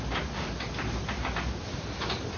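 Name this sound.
crib hardware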